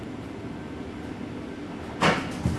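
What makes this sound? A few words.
train door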